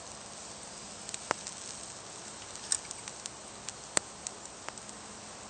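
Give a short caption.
Pork chops sizzling on a wire grill over hot coals: a steady high hiss, with scattered sharp pops and crackles.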